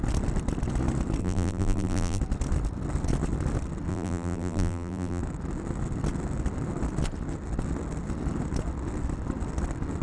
Av du Parc, Montréal, QC, Canada - USA Luggage Bag Drag 2
Recorded as part of the 'Put The Needle On The Record' project by Laurence Colbert in 2019.
Montréal, Québec, Canada, 18 September, 15:39